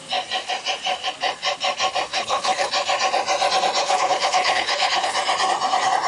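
LGB garden-scale model steam locomotive running past, its chuffing quickening from about four or five beats a second until the beats blend into a steady rasp, with the running noise growing louder toward the end.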